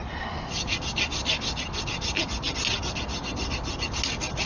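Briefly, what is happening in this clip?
Hoof rasp filing a horse's hoof in long runs of quick back-and-forth strokes, with short pauses between runs and a few sharp clicks.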